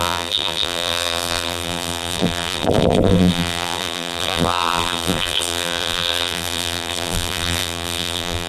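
Wet slapping and squelching as chili paste is pressed and rubbed onto a raw pork rib slab with a pestle and bare hands, with a quick run of taps about two and a half seconds in and a few sharp clicks.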